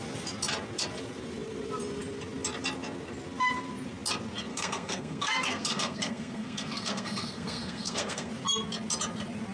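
Hand spanner clicking and clinking on a nut and the steel fittings of a truck's leaf-spring suspension: irregular metallic taps, with a brief ringing metal note about three and a half seconds in, over a steady low hum.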